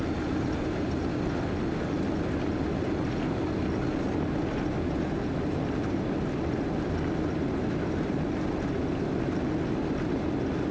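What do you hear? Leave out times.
Jet airliner's engines at takeoff thrust, with the rumble of the wheels on the runway during the takeoff roll, heard from inside the cabin.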